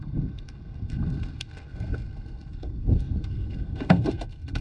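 Gusty wind rumbling on the microphone over water lapping against a small boat's hull, with scattered light clicks and knocks, and a louder knock about four seconds in.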